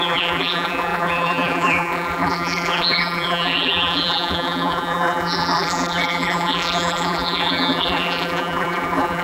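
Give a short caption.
Evening forest ambience.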